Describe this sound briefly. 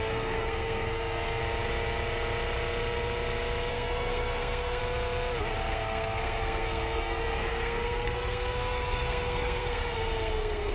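Yamaha R6 sportbike's inline-four engine under hard riding: its note sags and dips early on as it slows.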